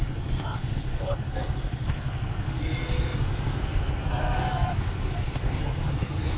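Distant voices of a group of people talking and calling, untranscribed, over a steady low rumble.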